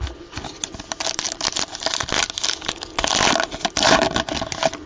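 Trading-card pack wrapper being torn open and crinkled by hand: a run of crackling rustles starting about a second in and lasting about four seconds.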